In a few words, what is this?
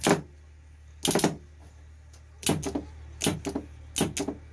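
metal parts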